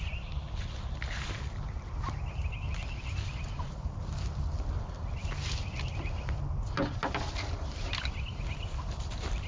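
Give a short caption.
A black plastic nursery pot being pushed and tipped to free a banana plant's root ball: scattered knocks and rustles.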